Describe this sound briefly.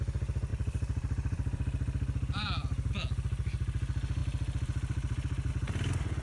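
Side-by-side UTV engine running with a steady low drone as it drives a rough woods trail.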